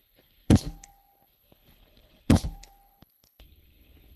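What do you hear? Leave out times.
Unregulated Daystate PCP air rifle in 5.5 mm firing single pellets.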